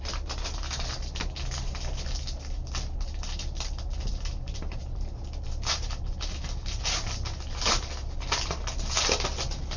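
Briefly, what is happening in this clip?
Trading card box and foil card pack being handled and opened by hand: a run of small clicks, taps and paper-and-foil crinkling.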